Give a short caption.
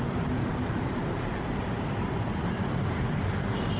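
Steady city road traffic.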